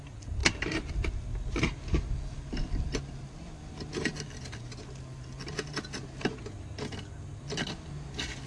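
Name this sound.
roof tiles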